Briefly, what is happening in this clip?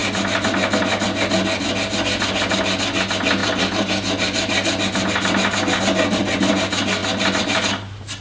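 A small hand tool rubbing back and forth along the wooden edge of a guitar neck as glue is worked into the edge binding: a continuous fine scraping over a steady low hum.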